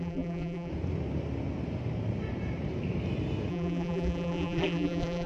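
Steady road-traffic noise: a low, even rumble of vehicle engines with no distinct events.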